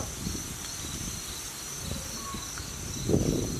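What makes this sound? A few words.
insects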